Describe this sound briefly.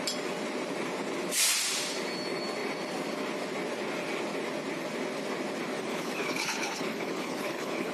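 Diesel locomotive engine running steadily close by, with a few sharp metal clinks as the coupling gear and brake-hose fittings are handled.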